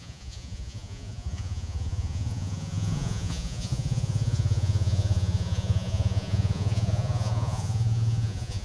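A low, pulsing engine rumble that grows louder over the first few seconds, holds, then drops off shortly before the end, like a motor vehicle passing by.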